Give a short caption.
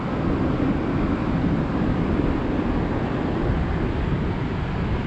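Wind buffeting the microphone over the steady wash of surf breaking on the shore.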